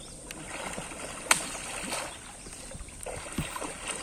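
Water sloshing and splashing irregularly as a cluster of mugger crocodiles jostles at the surface, with one sharp click about one and a half seconds in and a faint steady high whine behind.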